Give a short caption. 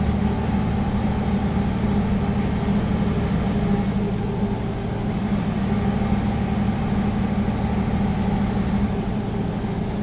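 Solaris Urbino III 12 city bus under way, heard from on board: a steady engine hum with road noise.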